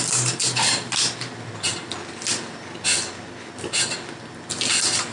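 Crispy lemon wafer bars being bitten and chewed: faint, irregular crunches, thick in the first second and a half, a few scattered ones after, and a short cluster near the end.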